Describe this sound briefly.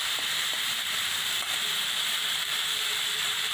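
Sliced onions sizzling steadily in hot mustard oil in a kadai on a high flame, with a few light scrapes of a metal spatula stirring them.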